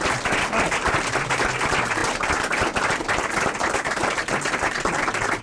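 Small audience applauding, a dense, steady patter of many hands clapping.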